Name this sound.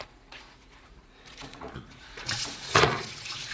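water tap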